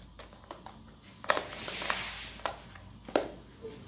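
Hard plastic oil pastel case being handled: a few sharp clicks and taps of plastic, with a scraping, rustling slide of plastic for about a second in the middle.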